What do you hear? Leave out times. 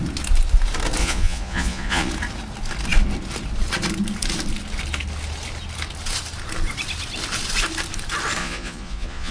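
Handling noise from fitting foam pipe insulation onto an air conditioner's copper line: dry leaves crackling and rustling under the hands, with scattered small clicks.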